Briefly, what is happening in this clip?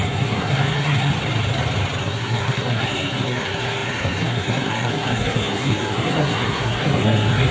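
Street traffic: motorcycles and cars running on the road, a steady engine rumble with road hiss.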